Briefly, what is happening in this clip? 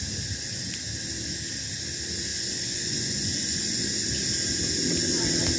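Outdoor ambience.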